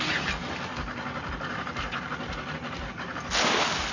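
A crab trap thrown overboard hits the sea with a loud splash near the end, over a steady low rumble.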